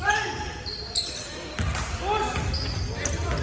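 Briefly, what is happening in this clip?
Basketball bouncing on a hardwood gym floor in repeated knocks, with short sneaker squeaks and players calling out, all echoing in a large gymnasium.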